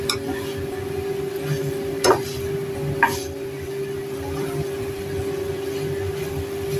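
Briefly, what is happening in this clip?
Steel spatula stirring and scraping beef tendon frying in soy sauce in a wok.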